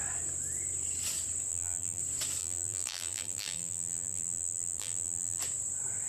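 Steady high-pitched drone of a summer insect chorus, with a few sharp clicks near the middle, the loudest two just after three seconds and about three and a half seconds in.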